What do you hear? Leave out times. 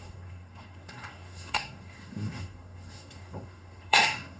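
Metal fork clinking and scraping against a plate: a few light clicks.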